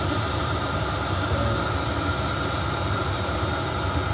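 Chinese diesel air heater running steadily on a test run: its blower fan gives a constant whir with a steady high hum, moving air through an outlet with no ductwork fitted, while the heater pumps out a lot of heat.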